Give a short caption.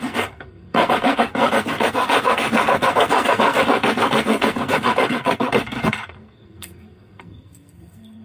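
Knife blade sawing back and forth across a thin fiberglass rod to cut it: a short scrape.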